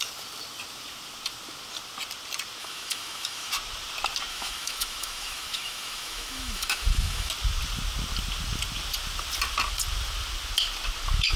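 People eating at a table: spoons clicking against plates and chewing, heard as many short sharp clicks. A low rumble comes in about six and a half seconds in and grows louder near the end.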